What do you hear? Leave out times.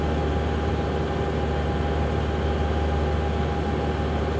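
John Deere compact tractor's diesel engine running under hydraulic load as its 485A backhoe boom and bucket are moved.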